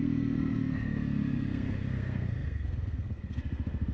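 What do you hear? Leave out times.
Honda CRF250 Rally's single-cylinder engine, fitted with an FMF PowerCore 4 exhaust, revving up and shifting through the gears while riding, its pitch climbing and dropping several times.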